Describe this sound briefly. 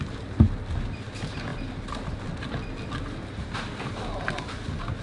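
Hands mixing a dry stuffing of breadcrumbs, chopped spinach and bacon in a tray.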